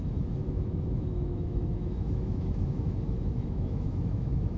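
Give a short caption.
Jet airliner cabin noise from a window seat over the wing: a steady low rumble of the engines and airflow, with a couple of steady hums and short higher hums now and then.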